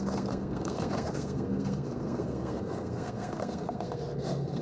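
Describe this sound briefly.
Cardboard trading card box handled and opened by hand: scattered scrapes, light taps and rustles of cardboard.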